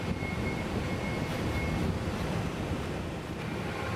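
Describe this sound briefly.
Metro-North passenger train passing along a station platform: a steady rush of wheels on rails and moving air.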